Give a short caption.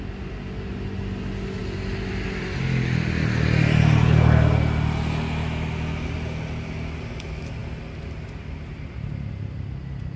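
A motor vehicle passing on the road.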